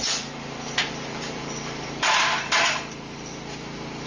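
Several sharp metal knocks from tapping a covered conical pour mold that holds a freshly poured lead smelt. The two longest and loudest come about two-thirds of the way in. The tapping settles the molten lead into the tip of the mold and thins the slag around the lead button.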